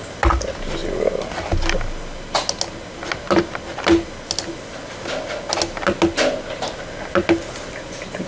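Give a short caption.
Irregular clicks and taps of a computer mouse and keyboard during desktop work.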